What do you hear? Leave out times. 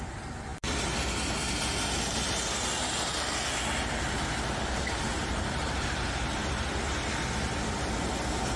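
Outdoor ambience after a storm.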